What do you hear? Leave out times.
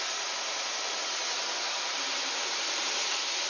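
Gravity-feed paint spray gun spraying primer: a steady hiss of compressed air and atomised paint.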